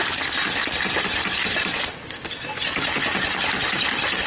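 A utensil stirring a thickening, starch-bound vanilla cream sauce in a pot, clicking fast and regularly against the pot, with a brief pause about two seconds in.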